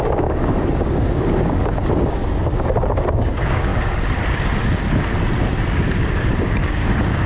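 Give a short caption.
Steady, loud wind buffeting on a GoPro action camera's microphone while cycling at speed, mixed with bicycle tyre and road rumble.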